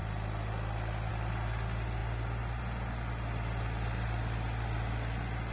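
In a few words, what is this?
tractor engine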